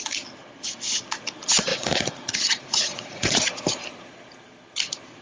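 Magic: The Gathering trading cards being handled and sorted by hand: a string of short rustles and clicks as the cards slide and flick against each other, the loudest about three seconds in.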